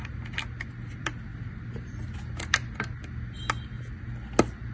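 Scattered small clicks and taps of fingers handling the metal cap and nut on top of an electric wheelchair's front caster stem, irregular and unevenly spaced, the sharpest near the end, over a steady low hum.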